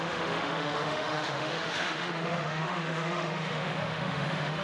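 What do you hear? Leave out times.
A field of dirt-track race cars running laps, several engines revving and easing off together as they race around the oval.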